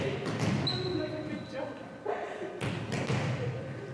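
A volleyball rally in a gym hall: the ball is struck with sharp thumps several times, about five hits over the few seconds, while players' voices call out.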